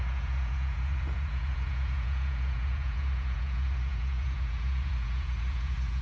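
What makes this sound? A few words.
tractor engine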